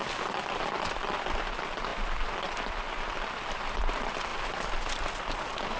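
Light rain pattering, with irregular sharp clicks and crackles from birch-bark tinder being lit and dry twigs being handled over a campfire ring.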